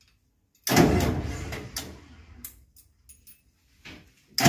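Two sudden blasts of rushing air with a low rumble, about a second in and again near the end, each fading over a second or so: compressed starting air briefly turning over the ship's large marine diesel main engine.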